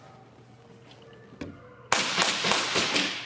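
A quick string of pistol shots, about two seconds in, fired one after another at a fast pace and echoing in an enclosed room.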